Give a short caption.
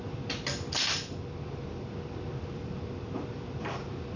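Metal hand tools clanking: a torque wrench and an adjustable wrench taken off a camshaft bolt and set down.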